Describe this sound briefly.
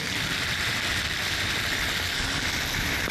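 Bacon rashers and mushrooms sizzling steadily in hot fat in a frying pan on a gas camping stove.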